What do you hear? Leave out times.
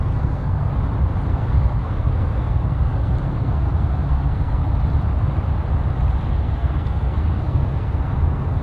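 Mercury outboard motor on a bay boat running at low idle while the boat is eased off the dock, under a steady low rumble of wind on the microphone.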